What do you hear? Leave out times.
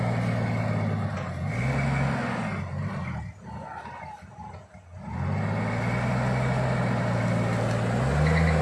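Engine of an old four-wheel-drive vehicle loaded with sawn timber, crawling along a rough forest track.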